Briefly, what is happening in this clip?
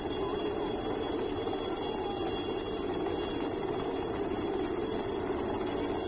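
Helicopter hovering low overhead: a loud, constant rush of rotor and engine noise with a steady high-pitched turbine whine on top.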